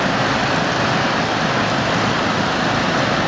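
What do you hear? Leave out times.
Lawn mower engines running steadily, a dense, even drone with no clear change.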